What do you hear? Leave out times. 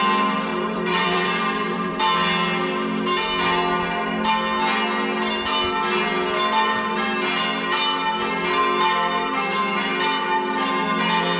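Four swinging church bells, a peal tuned in G-flat, ringing together in full peal (plenum), their strokes overlapping in a continuous stream of strikes with a lasting hum.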